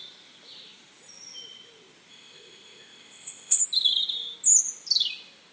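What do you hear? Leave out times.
Small garden songbirds calling and singing: repeated bursts of high chirps, twitters and short trills, some overlapping, separated by brief pauses.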